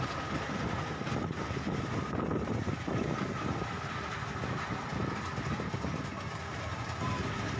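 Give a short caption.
Small amusement-park ride train running along, heard from inside one of its carriages: a steady running noise with a faint high steady whine.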